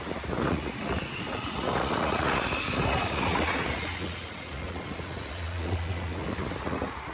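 Cars passing close on a wet, slushy road, a loud rush of tyres and engines with a low rumble that swells towards the middle, mixed with wind buffeting the microphone.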